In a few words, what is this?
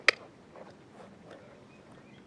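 animal call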